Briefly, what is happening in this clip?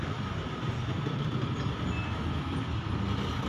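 Loaded cargo trucks and motorcycles driving past close by, their engines running in a steady traffic rumble.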